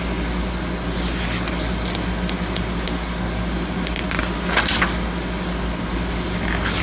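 Paper pages of a printed instruction manual being handled and turned, giving a few soft rustles and clicks, the loudest about four and a half seconds in, over a steady low background hum.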